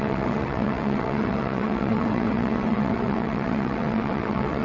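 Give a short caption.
Kintetsu limited express electric train standing at the platform, its onboard equipment giving a steady hum with one low, even tone.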